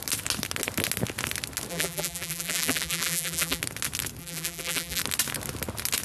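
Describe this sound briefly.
Wood campfire crackling, with many quick irregular snaps and pops.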